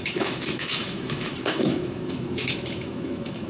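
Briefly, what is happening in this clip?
Packaging being handled by hand as a box is unpacked: scattered light clicks, taps and rustles, with a few sharper knocks.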